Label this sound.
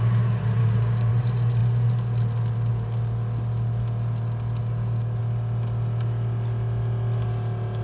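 coffee maker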